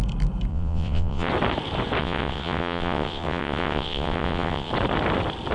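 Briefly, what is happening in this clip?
Wind buffeting a bicycle-mounted camera's microphone while riding.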